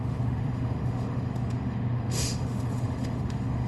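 Mustard seeds, urad dal, chana dal and cumin sizzling lightly in hot oil in a small pan, the tempering (popu) for a pachadi, stirred with a silicone spatula, with a few small pops and a brief louder burst about two and a half seconds in. A steady low hum runs underneath.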